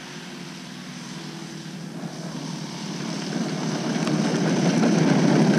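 Desert Aircraft DA-70 twin-cylinder two-stroke petrol engine of a large radio-controlled model plane running at low throttle, taxiing on the ground after landing and growing steadily louder as it comes closer.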